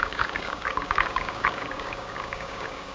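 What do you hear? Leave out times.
Coffee poured from a pot into a china cup.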